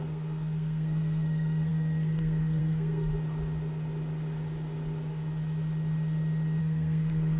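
A steady low hum, with faint handling noise as hands work at wiring and zip ties.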